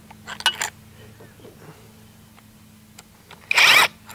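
A cordless drill with a 4 mm Allen bit briefly spins a bolt on an ARB dual air compressor, one short burst about three and a half seconds in. A few light clicks come in the first second, and a steady low hum runs underneath.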